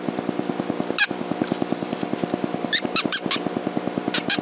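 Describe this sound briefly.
High, sharp squeaks from a predator call imitating a rodent, used to draw in or stop a coyote: two single squeaks.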